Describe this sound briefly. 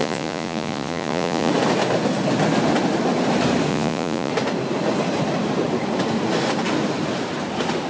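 Freight train of autorack cars rolling past close by: a steady rumble of steel wheels on rail with repeated clicking.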